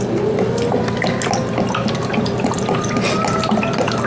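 Vodka poured in a thin stream from a bottle into a glass jar packed with green sweet gum balls, trickling and dripping onto the pods in many small, irregular splashes.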